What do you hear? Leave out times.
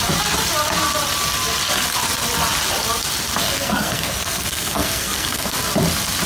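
Green peas and paneer cubes sizzling in hot oil in a wok as a spatula stirs them, with scattered light scrapes and taps of the spatula against the pan.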